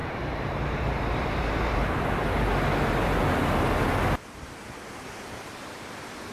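Wind rumbling on the microphone together with sea surf, growing louder, then cut off abruptly about four seconds in to a quieter, steady wash of surf and wind.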